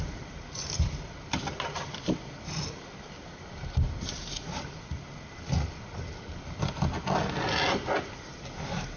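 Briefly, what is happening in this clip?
Kitchen knife sawing through a whole pineapple on a plastic cutting board: about four short spells of rasping back-and-forth strokes, with light knocks of the fruit and knife on the board in between.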